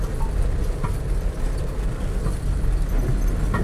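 A car driving slowly over a rough, muddy dirt track in heavy rain, heard from inside the cabin: a steady low rumble of engine and tyres, with rain on the windscreen and a few light knocks from the bumpy road.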